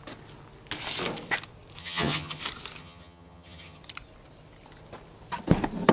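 Rustling and scraping noise twice in the first half, then two sharp clacks a fraction of a second apart near the end as the pickup truck's door is opened.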